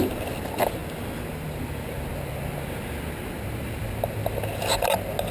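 Wooden dresser being moved across the floor of a moving truck's cargo box: a quiet low rumble with a knock about half a second in and a quick cluster of louder knocks and bumps about four and a half seconds in.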